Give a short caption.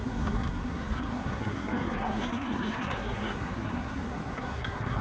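Kayak paddle strokes: the blades dipping and splashing in the water, with occasional light knocks of the paddle against the hull.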